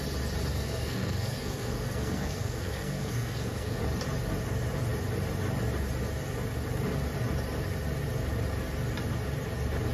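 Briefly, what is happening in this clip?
Chicken pieces sizzling in oil in a nonstick frying pan over a steady low hum.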